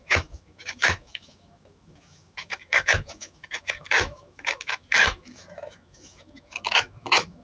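Short scratchy scraping strokes of a small hand tool rubbing off the charred paper edges of a decoupaged wooden cutout. They come in irregular strokes, some in quick runs of several in a row.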